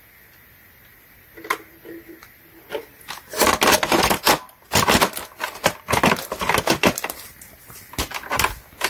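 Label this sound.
toy blaster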